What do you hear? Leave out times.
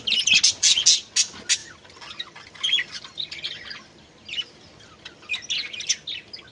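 Budgerigars and Java sparrows chirping in bursts, with wings flapping several times as birds take off and land.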